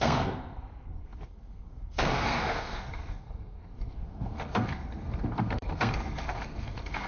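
A car's side window being smashed: a sharp strike less than half a second in, then a longer crash of breaking glass about two and a half seconds in. Light clinks and knocks follow as the car door is worked open.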